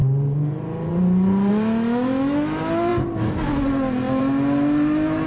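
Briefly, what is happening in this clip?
Nissan 350Z's 3.5-litre V6 through its Tomei exhaust, heard inside the cabin.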